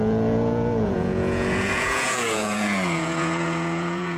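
Tuned Volkswagen Golf 7 R's 2.0 TSI four-cylinder at full throttle on an acceleration run, its note climbing and dropping with quick upshifts. The car passes at speed about two seconds in with a rush of tyre and wind noise, then holds a lower, steady note as it pulls away.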